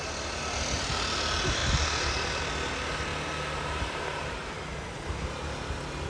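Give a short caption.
Street traffic noise.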